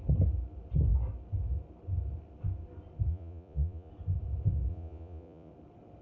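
Footsteps walking away: low thuds about two a second that grow fainter and stop near the end, over a faint steady hum.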